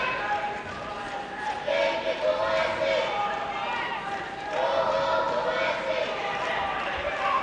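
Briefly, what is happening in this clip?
Arena crowd: many spectators' voices calling out in long, held shouts that come and go in waves, echoing in a large hall.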